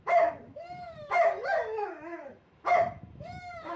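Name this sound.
dog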